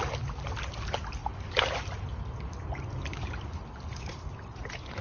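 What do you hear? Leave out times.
Water sloshing and splashing as dogs wade and swim, with several short splashes.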